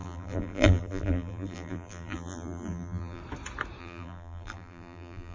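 Handling of a Land Rover's bonnet: a sharp knock about half a second in, a second knock close behind, then a few lighter clicks and knocks.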